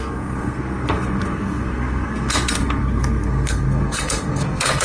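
Metal cutlery clinking and rattling in a kitchen drawer's organizer as a small child rummages through it: scattered single clinks, then a quick run of clatter near the end.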